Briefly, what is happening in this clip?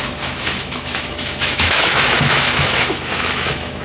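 Plastic packaging crinkling and rustling in short, scattered bursts as a cat and kitten play in it.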